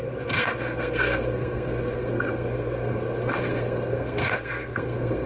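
Chef's knife cutting through a head of green cabbage and knocking on a plastic cutting board: about seven separate cuts spaced unevenly, the loudest about four and a half seconds in.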